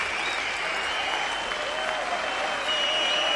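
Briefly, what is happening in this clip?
Concert audience applauding, with some whistling over the clapping.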